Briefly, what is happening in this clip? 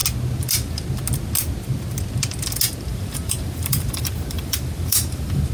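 Irregular sharp plastic clicks from the buttons of a small fidget toy being pressed, a few of them much louder than the rest.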